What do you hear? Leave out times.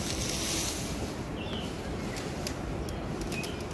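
Date palm sap boiling hard in a wide, shallow metal pan: a steady bubbling hiss with many small pops as the froth breaks.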